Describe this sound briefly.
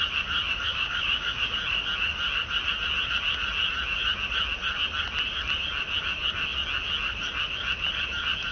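A dense chorus of many frogs calling at once on a rainy spring night, a steady unbroken din that holds the same pitch throughout.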